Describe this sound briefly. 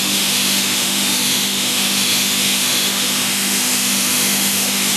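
Upholstery cleaning machine's suction motor running steadily, a constant hum with a high whine, drawing air through its hose and hand nozzle as it is worked over sofa fabric.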